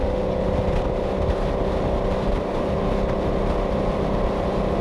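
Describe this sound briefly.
Detroit Diesel 12V-71 two-stroke V12 in a Kenworth W900A pulling steadily at cruising speed, a constant drone over wind and road rush.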